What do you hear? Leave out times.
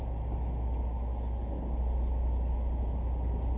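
Fishing boat's engine running steadily, a continuous low drone, with a few faint clicks over it.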